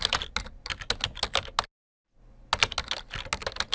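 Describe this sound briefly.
Computer keyboard typing: a fast run of key clicks.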